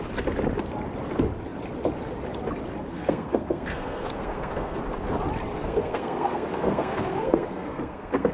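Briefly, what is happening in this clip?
Water sloshing and splashing against a plastic sit-on-top kayak as the paddle dips into choppy sea, with wind buffeting the microphone. The splashes come in short, irregular strokes over a steady wash of water.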